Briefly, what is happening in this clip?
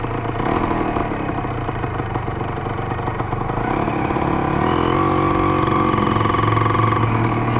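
1975 Can-Am 250 TNT's two-stroke single-cylinder engine ticking over.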